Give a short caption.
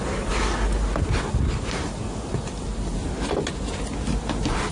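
Small hand brush scrubbing a foam-soaked vehicle floor carpet in rapid back-and-forth rasping strokes, with a few sharper knocks now and then.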